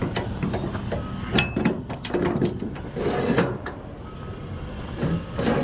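Metal clanks and knocks of strap hardware being worked by hand on a flatbed trailer's aluminum side rail, in irregular bunches, over a steady low engine rumble.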